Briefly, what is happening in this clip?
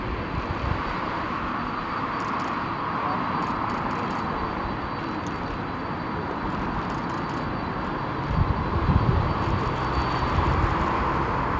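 An Airbus A380's four Rolls-Royce Trent 900 turbofans at takeoff thrust, heard from a distance as a steady rushing jet roar while the airliner lifts off and climbs out.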